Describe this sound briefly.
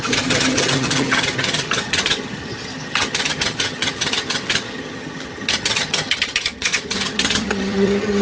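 Bamboo slats clattering against a bamboo bench frame as they are laid and shifted into place.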